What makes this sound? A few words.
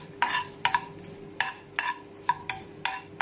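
spoon in pan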